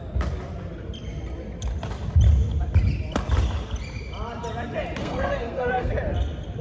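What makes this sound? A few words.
badminton racket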